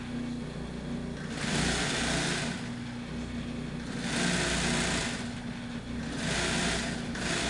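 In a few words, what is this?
sewing machine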